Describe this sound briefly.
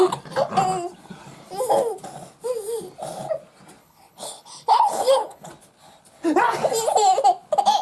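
A lawn mower engine running steadily.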